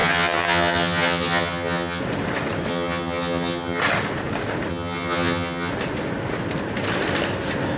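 Rustling and handling noise close to the microphone for about a second and a half, then a single short knock about three and a half seconds in, over low room noise.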